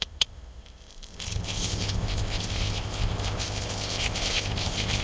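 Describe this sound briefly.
A quick run of sharp tongue clicks, the clucking used to call a horse.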